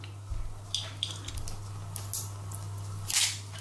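Scattered light clicks and taps of a pocket-knife tip poking through the label onto the metal cover of a hard drive while hunting for a hidden screw, with a dull thump about half a second in and a sharper click a little after three seconds. A low steady hum runs underneath.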